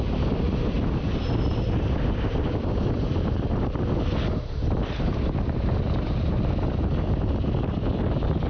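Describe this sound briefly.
Steady heavy wind buffeting on the microphone of a mountain bike riding fast downhill.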